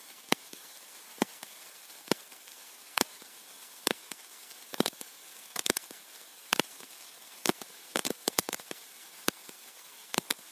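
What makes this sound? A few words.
audio crackle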